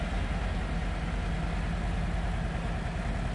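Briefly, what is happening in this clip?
Harley-Davidson Milwaukee-Eight 114 V-twin on a 2022 Street Glide Special idling steadily shortly after a cold start.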